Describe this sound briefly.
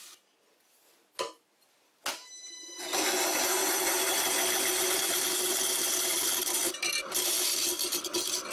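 Wood lathe spinning a green oak blank with a tool held against it, smoothing the surface: the steady hum of the lathe with the rough noise of the tool on the wood.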